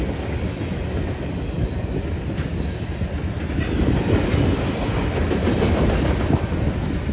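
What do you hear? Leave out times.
Freight train cars rolling steadily past on the near track: a manifest of tank cars and covered hoppers, with a continuous rumble and wheels clicking over the rail joints. The noise swells and eases a little as the cars go by.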